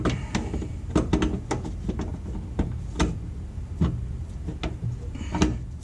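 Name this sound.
wrench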